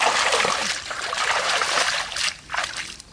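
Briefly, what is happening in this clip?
Shallow muddy water splashing and sloshing as hands push it through a channel.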